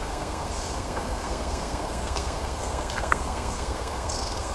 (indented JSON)
{
  "title": "Strzeszynskie Lake, Poznan outskirts - forest ambience",
  "date": "2012-12-16 13:20:00",
  "latitude": "52.46",
  "longitude": "16.82",
  "altitude": "85",
  "timezone": "Europe/Warsaw"
}